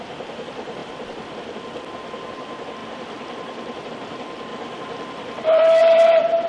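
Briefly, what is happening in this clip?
Narrow-gauge steam train running.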